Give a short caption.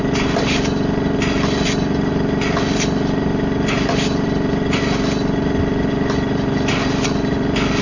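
Skinpro 1 water dermabrasion machine's pump humming steadily, while its suction handpiece, worked over the skin of the nose, gives short, irregular hissing slurps as it draws in water and air.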